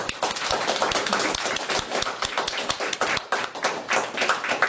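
Audience clapping: a small group applauding, many uneven claps overlapping.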